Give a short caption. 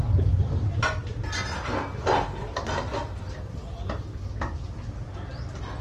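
Sharp knocks and light clatter from handling a washing machine's plastic inlet hose and its wall tap.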